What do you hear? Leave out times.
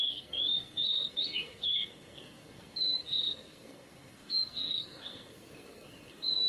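Male blue-and-white flycatcher singing.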